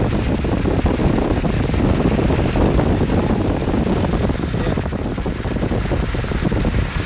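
Wind buffeting the microphone of a car moving at road speed, a steady low rush with rapid flutter, mixed with tyre and road noise.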